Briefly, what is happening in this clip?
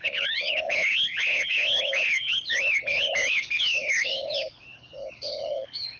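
Birdsong.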